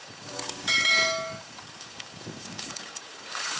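Splashing of feet wading into shallow, weedy water, starting about three seconds in. Before that, about half a second in, a brief loud high-pitched call or tone.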